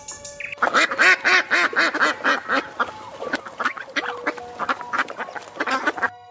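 Ducks quacking: a rapid run of quacks, about five a second, starting about half a second in, then scattered quacks that stop suddenly near the end.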